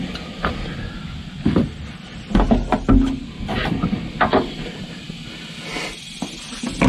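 Scattered knocks and clicks as a plastic gallon jug and small tools are set down and handled on a metal workbench.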